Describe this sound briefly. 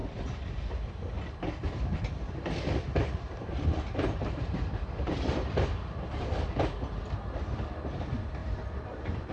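Three-phase MEMU electric train running past as it pulls out, its wheels clacking irregularly over the track above a steady low rumble.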